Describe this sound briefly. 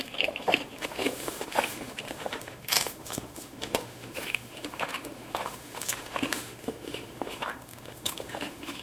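Close-miked mukbang eating sounds: a person biting into a large burrito and chewing it, with many crisp crunches and clicks.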